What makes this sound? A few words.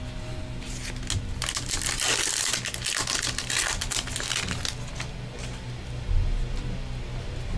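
card pack wrapper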